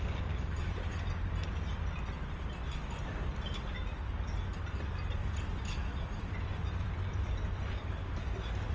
marina, Berlin Wannsee - ringing rig, marina ambience
marina, Wannsee, Berlin. sailboat's rig is ringing, people try to lift boat into the water by a small crane
(SD702, BP4025)
Berlin, Germany, 6 September 2014, 12:45